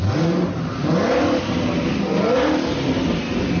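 Twin-turbocharged Coyote 5.0 V8 of a 2019 Ford Mustang GT revving loudly, its pitch climbing and dropping a few times, then cutting off just before the end.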